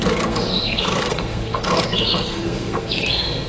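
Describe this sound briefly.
Socket wrench ratcheting in short clicks as the old anode rod is unscrewed from an RV water heater, with birds chirping repeatedly.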